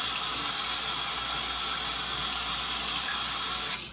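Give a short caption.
Bathroom sink faucet running steadily into the basin, with a few small splashes as water is scooped onto the face.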